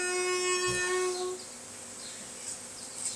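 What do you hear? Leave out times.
A wolf howling on a television.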